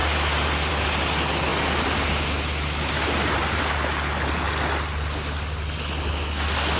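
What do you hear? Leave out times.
Small waves breaking and washing up a sandy beach, the surf swelling and ebbing several times. A steady low rumble runs underneath.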